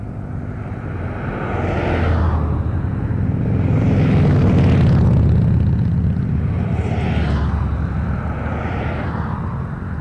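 Engines of a line of antique farm tractors, John Deeres among them, running as they drive past one after another. The sound grows to its loudest about halfway through as the nearest tractors go by, then eases off.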